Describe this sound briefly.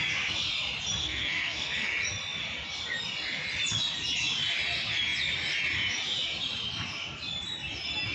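A dense chorus of many small birds chirping and twittering at once, high-pitched and continuous.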